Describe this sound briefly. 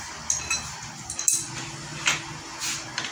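Scattered metal clinks, taps and handling noise as a square-taper cartridge bottom bracket and its cups are greased and threaded by hand into a bicycle frame's bottom bracket shell, over a steady low hum.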